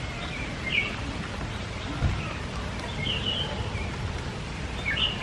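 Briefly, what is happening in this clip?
Steady rain falling in the forest while birds chirp in short repeated calls.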